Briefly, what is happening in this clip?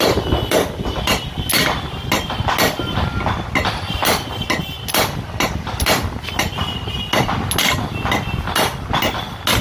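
A hand hammer strikes the metal barrel housing of a dismantled 5 kg demolition hammer, working it apart.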